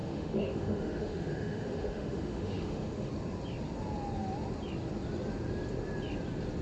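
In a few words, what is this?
rain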